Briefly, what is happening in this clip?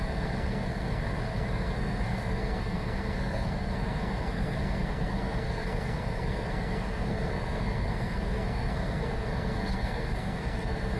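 Steady low hum and hiss of room noise, with faint scratches of a felt-tip marker drawing on paper.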